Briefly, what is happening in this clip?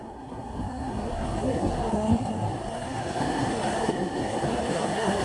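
Strong thunderstorm wind gusting across the microphone.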